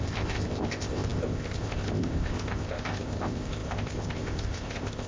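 Hail and rain falling, with many scattered sharp ticks of hailstones striking, over a steady low rumble.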